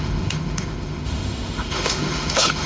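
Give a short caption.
Soup being ladled into a stainless-steel tiffin carrier: a metal ladle clinks sharply against the metal containers several times.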